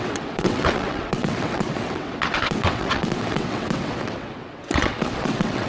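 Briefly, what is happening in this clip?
Aerial fireworks display: shells bursting in quick clusters of sharp bangs and crackles.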